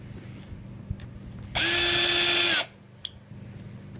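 A 20-volt cordless drill fitted with a 2.5 mm hex bit spins briefly for about a second at a steady speed, winding down at the end, followed by a single sharp click.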